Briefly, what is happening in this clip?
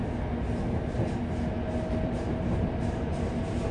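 Running noise of a Yokohama Municipal Subway 3000A train with Mitsubishi GTO-VVVF control, heard inside the passenger car: a steady rumble of wheels and motors with a low hum.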